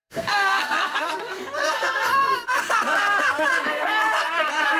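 Several teenage boys laughing hard together, their laughter overlapping.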